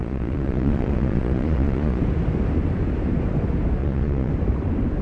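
Deep, continuous rumble of a glacier calving, with masses of ice collapsing and crashing. It builds over the first second, then holds steady.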